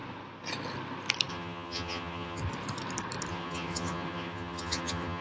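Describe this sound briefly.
Typing on a computer keyboard: irregular, quick key clicks.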